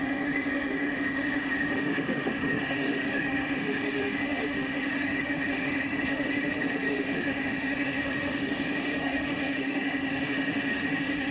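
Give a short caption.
River launch's engine running steadily, a constant drone with a low hum and a high steady whine over the rush of water and wind.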